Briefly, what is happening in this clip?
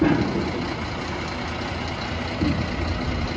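Scania P114 tipper truck's diesel engine running steadily while the tipper body is worked hydraulically.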